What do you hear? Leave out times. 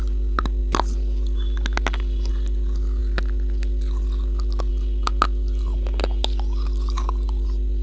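Close-miked biting and crunching of a hard, chalky white slab, with sharp crunches over chewing.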